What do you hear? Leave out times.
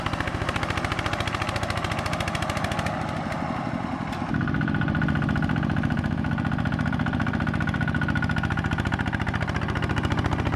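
Tractor's diesel engine running continuously under load.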